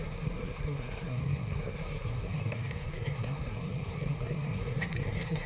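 Car engine idling steadily while the car stands still, heard from inside the cabin, with a few faint clicks around the middle and near the end.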